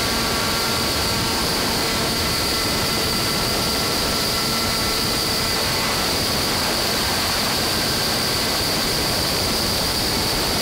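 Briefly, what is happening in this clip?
Malossi 77cc two-stroke engine of a Piaggio Zip racing scooter running flat out, heard on board under heavy wind noise.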